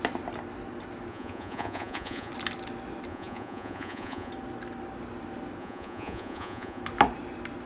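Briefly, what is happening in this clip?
Metal spoon stirring and scooping cooked strawberries in sugar syrup.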